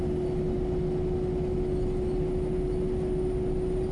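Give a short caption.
Alexander Dennis Enviro 200 MMC single-deck bus heard from inside the passenger cabin while under way: a steady engine and drivetrain rumble with road noise. Over it runs a constant whine that climbs slightly in pitch as the bus gathers speed.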